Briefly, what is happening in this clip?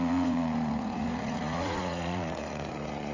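A Carden Yak 54 RC aerobatic plane's DL 55cc single-cylinder two-stroke gas engine and propeller running loud with the plane held in a hover.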